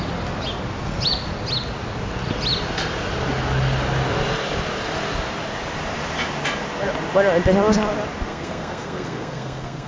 Soundscapes > Urban
20251114 PlacaAllende Birds Cars Humans Complex
Urban Ambience Recording in collab with Coves del Cimany High School, Barcelona, November 2026. Using a Zoom H-1 Recorder.
Birds, Cars